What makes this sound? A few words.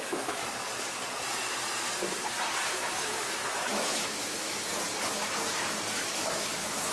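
boiling pot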